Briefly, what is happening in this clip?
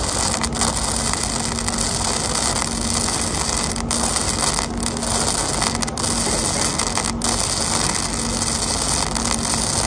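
Electric arc welding on a steel beam: the arc crackles steadily and without a break, over a steady low hum.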